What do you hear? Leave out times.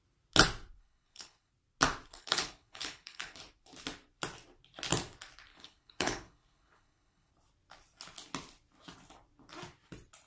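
Toy car crushed under a high-heeled shoe.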